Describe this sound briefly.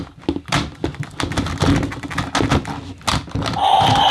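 Hard plastic toy dinosaur figures knocking and clacking against each other in quick, irregular knocks as they are bashed together.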